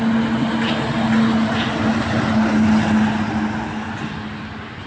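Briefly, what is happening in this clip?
Heavy truck passing on a highway.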